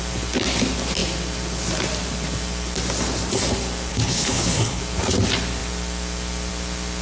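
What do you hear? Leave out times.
Scattered light knocks and clicks from cardboard boxes and small objects being handled, about a dozen.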